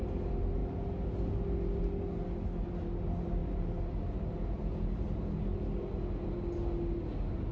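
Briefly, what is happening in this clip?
Electric passenger train running.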